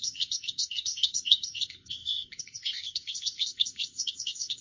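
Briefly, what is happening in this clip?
Caged European goldfinch singing.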